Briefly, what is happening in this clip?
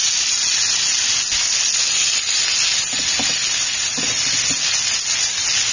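Flour-dredged zander (pike-perch) pieces frying in hot oil in a pan: a steady sizzle, strongest in the high hiss.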